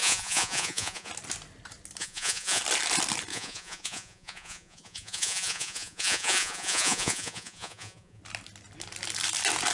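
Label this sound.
card pack wrapper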